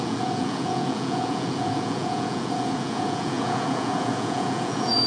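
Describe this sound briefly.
JR West 103 series electric train standing at a station platform, its onboard equipment giving a steady hum.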